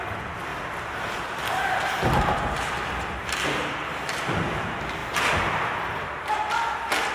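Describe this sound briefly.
Ice hockey play up close: skate blades scraping the ice, with several sharp knocks and low thuds of sticks, puck and players against the ice and boards.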